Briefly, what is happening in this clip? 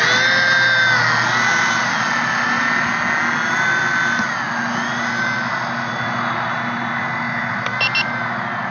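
Small electric RC helicopter (WLToys V911 with carbon fiber main shaft) flying.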